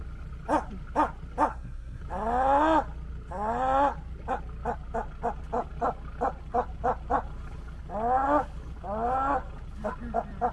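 A man imitating howler monkey calls: a string of short, rhythmic grunts, about two a second, broken by four longer roars that rise in pitch, in two pairs.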